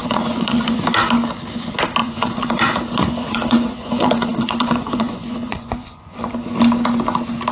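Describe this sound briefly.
Aluminium meat grinder working chocolate-coated choco pie through its auger and perforated plate: the mechanism runs with constant clicking and crackling as the chocolate shell and sponge cake are crushed.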